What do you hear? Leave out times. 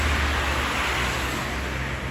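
Road traffic passing alongside.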